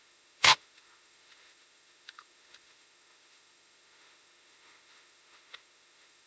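Handling noises: one loud, sharp knock under a second in, then faint scattered clicks and small knocks.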